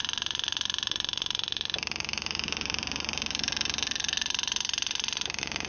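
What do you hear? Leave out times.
Pneumatic power-assist engraving handpiece buzzing at high pitch as the graver cuts a border pattern into a coin.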